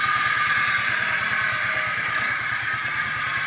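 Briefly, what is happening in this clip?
Motorcycle engine running steadily and spinning a grinding wheel rigged onto the bike, with a whine that wavers slightly in pitch.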